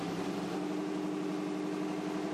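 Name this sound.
V8 engine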